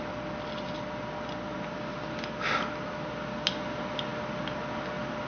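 Knife blade scraping and clicking against basswood while trimming inside a carved ball-in-cage: one soft scrape about two seconds in and a few faint ticks after it, over a steady room hum.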